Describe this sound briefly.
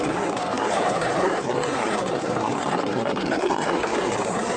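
Motorcycle riding at road speed: steady, loud wind rush over the microphone, with the motorcycle's engine running underneath.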